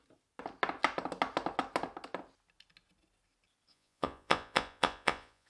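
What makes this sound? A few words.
hammer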